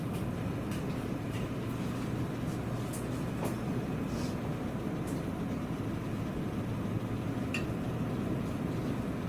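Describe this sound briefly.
Seibu Railway electric train heard from inside the car: a steady low rumble.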